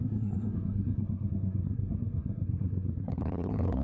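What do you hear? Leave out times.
Triumph Scrambler 1200 XC's 1200 cc parallel-twin engine running under way, with a few short dips as the throttle is eased off.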